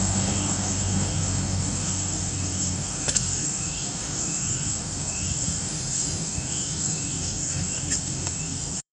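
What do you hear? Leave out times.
Insects buzzing steadily at a high pitch.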